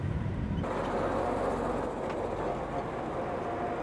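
Outdoor roadside ambience dominated by road-traffic noise. The background changes abruptly about half a second in, from a low rumble to a brighter, busier noise.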